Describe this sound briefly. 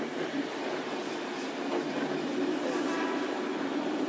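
Randen Mobo 21 retro tram under way, heard on board: a steady running noise of wheels and motor on the rails.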